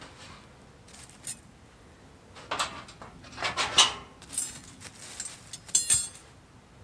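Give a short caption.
Thin slotted steel plates and metal pins of a flat-pack fire pan clinking and clanking as they are fitted together by hand, in irregular short knocks with brief pauses between.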